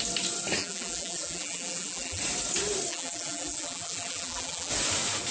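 Pieces of fish deep-frying in hot oil in a skillet: a steady high sizzle with scattered small crackles.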